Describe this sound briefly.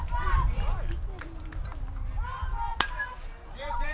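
Indistinct voices of players and spectators calling out and shouting around a youth baseball field, with no clear words.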